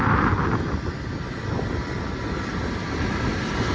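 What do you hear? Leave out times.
Steady low rumble and rushing noise of a moving gondola cable car.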